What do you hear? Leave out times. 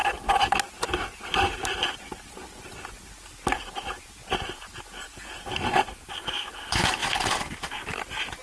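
Rustling and scraping of the action camera brushing through grass and leaves, with a few sharp knocks as it is handled.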